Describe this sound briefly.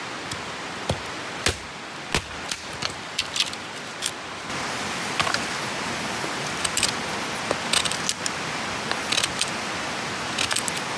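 Hatchet chopping firewood, splitting a log.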